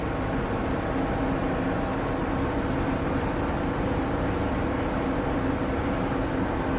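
R62A subway train standing at the platform with its doors open, its onboard equipment giving a steady hum and hiss with no change.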